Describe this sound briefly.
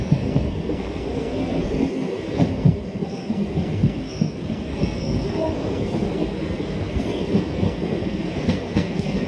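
Chennai suburban electric multiple-unit train running: a steady rumble with the clatter of wheels over rail joints.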